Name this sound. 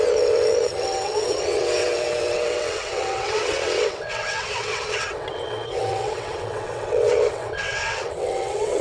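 RC excavator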